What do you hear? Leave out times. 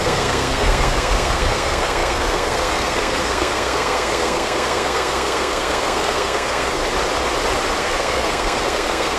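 Water gushing steadily from a pump's discharge hose into the canal: the cofferdam worksite being pumped dry.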